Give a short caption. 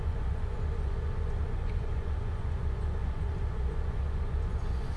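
Large truck engine idling steadily, a loud, low, even rumble.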